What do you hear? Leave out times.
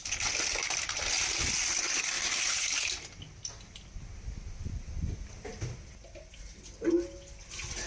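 Boiled clams and their cooking water tipped out of an aluminium pot onto a banana leaf.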